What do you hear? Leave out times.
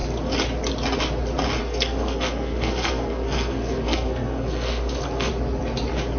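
A person chewing mouthfuls of crisp Caesar salad close to the microphone: a run of irregular small crunches and mouth sounds.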